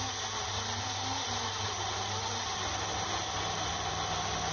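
Electric mixer grinder (mixie) running steadily, grinding chopped ripe bananas and palm jaggery into a paste.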